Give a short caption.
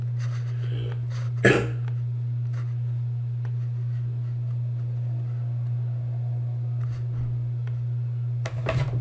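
A steady low hum, with a few brief clicks or knocks scattered through.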